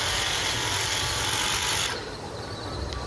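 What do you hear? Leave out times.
Crickets chirping.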